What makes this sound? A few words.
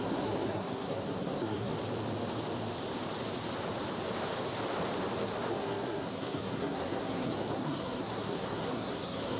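rushing noise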